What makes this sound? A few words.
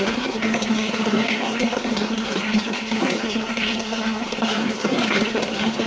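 water tap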